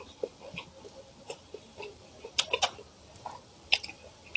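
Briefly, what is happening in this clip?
Close-miked hand-eating sounds: fingers picking rice and fried fish off a plate and quiet wet chewing, heard as scattered soft clicks.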